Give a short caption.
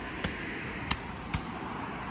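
Handheld Roman candles firing out over the water.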